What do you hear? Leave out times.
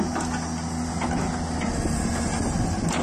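L&T-Komatsu hydraulic crawler excavator working in soil: its diesel engine runs steadily under load with a hydraulic whine that comes and goes.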